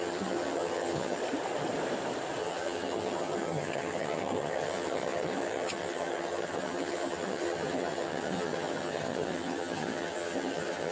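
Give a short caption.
Fast river rapids rushing steadily, with a few brief sharp clicks scattered through.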